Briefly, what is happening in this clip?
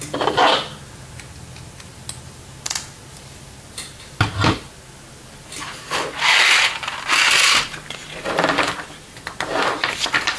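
Plastic construction bricks from a knockoff LEGO spaceship set being handled and snapped together: a few single sharp clicks.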